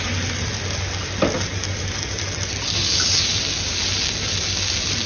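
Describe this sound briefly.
Potato pieces frying in oil on a hot teppanyaki steel griddle.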